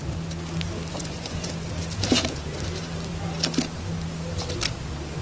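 Irregular sharp clicks and crackles of sunflower seeds and husks being handled as a southern flying squirrel feeds on a wooden feeding board. The loudest cluster comes about halfway through, with two more clear clicks later.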